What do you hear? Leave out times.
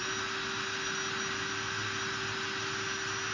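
DeWalt cordless drill running at speed, spinning a brass cartridge case in a shell holder while it is wiped with a cloth to remove leftover polish.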